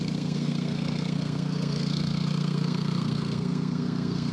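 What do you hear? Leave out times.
Remote-controlled two-stage snowblower's engine running steadily as the machine clears snow and throws it from the chute.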